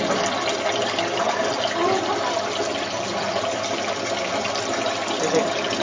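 Water running and bubbling in a fish tank holding live catfish, a steady rush that cuts off suddenly near the end.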